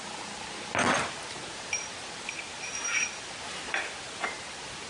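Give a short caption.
Metal parts of a snowmobile suspension shock clinking and scraping as it is handled and its steel sleeve is slid out of the mounting eye.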